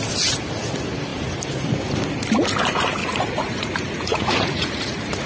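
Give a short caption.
Steel-wool dish scrubber rubbing quickly back and forth over an eel's slimy skin, scouring off the slime until the skin turns white.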